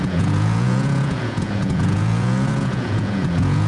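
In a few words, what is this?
snowmobile engine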